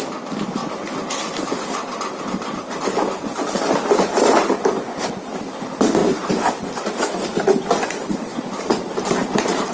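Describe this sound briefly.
Cardboard laptop carton being handled and slid up off its foam packing inserts: scraping, rustling and many short knocks of cardboard.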